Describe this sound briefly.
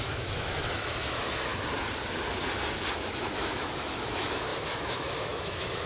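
Jet engine noise from a Boeing 737-800 BBJ2 on final approach with gear down, its twin CFM56-7B turbofans running at approach power. A steady rushing engine sound with a faint high whine.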